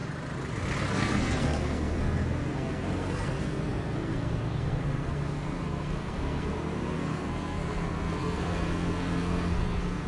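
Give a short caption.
Motorbike engine running while riding, with steady road and wind noise.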